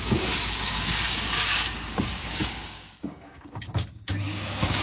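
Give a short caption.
Numatic Henry canister vacuum cleaner running, its nozzle working over the van's carpet with scattered sharp clicks of sand and grit being sucked up the hose.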